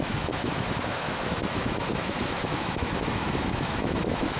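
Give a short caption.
Steady hiss of an outdoor city street at night.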